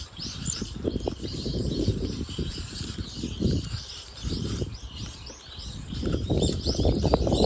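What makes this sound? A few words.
handling noise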